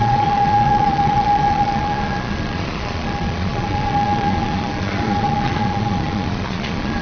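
Outdoor tornado warning siren sounding a single steady tone during its weekly test, heard from indoors; it fades slightly in and out.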